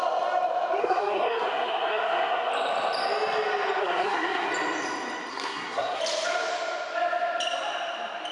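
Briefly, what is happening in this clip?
Indoor basketball game in play in a large, echoing gym hall: a ball dribbling, sneakers squeaking on the court floor, and players calling out.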